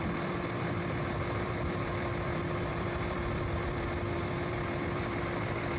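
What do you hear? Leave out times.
Diesel engine of a Scania R410 crane truck running while its loader crane's hydraulics work the boom, with a whine that comes and goes as each crane function is operated.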